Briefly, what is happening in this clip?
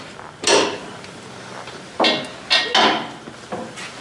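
Scattered metallic clanks and clinks of steel hydraulic hose fittings and hand tools being worked at a compact tractor's backhoe hydraulic connections.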